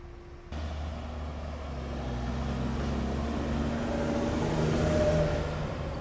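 A motor vehicle's engine running with a low rumble that starts abruptly about half a second in, swells to its loudest around five seconds in, then eases off slightly.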